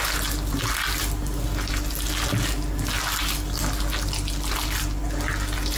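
Gloved hands kneading a wet raw minced-pork mixture in a ceramic bowl: soft, irregular squelches.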